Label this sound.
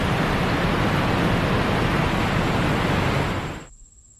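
waterfall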